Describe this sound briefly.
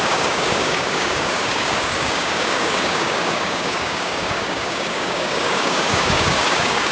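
Small waves lapping and washing against shoreline rocks.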